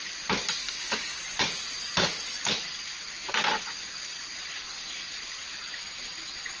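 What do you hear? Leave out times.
Sharp wooden knocks and cracks as a long stick is worked in a small campfire.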